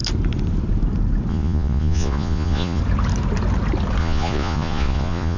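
Seawater trickling and gurgling over a steady low rumble, with a few sharp clicks and ticks scattered through.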